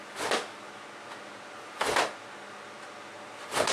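A towel swung hard through the air three times, about every second and a half, each a short whoosh rising to a sharp smack as it strikes the back at the waistline.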